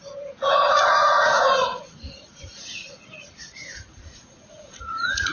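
A chicken calls loudly once for about a second, a pitched, harmonic-rich call, with a few faint short chirps from small birds around it and a sharp click near the end.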